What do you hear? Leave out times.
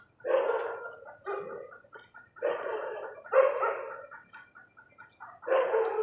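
A few short animal calls, five in all, over a faint regular ticking.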